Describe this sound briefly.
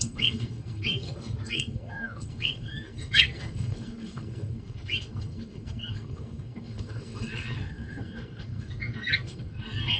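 A bird chirping over and over in short high notes.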